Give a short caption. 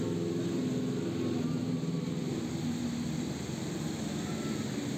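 Motorcycle traffic on a wet road.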